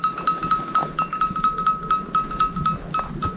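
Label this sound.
animal bell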